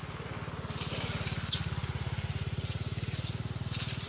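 An engine running steadily with an even low pulse. A short high squeal sweeps down in pitch about one and a half seconds in.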